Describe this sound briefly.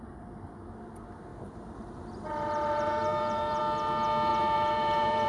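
Locomotive horns sounding several long blasts, each several tones at once, with the steady rumble of an approaching train between them.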